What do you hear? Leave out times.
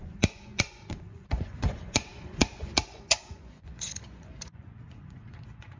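Socket ratchet clicking as it turns out a 12 mm brake caliper mounting bolt.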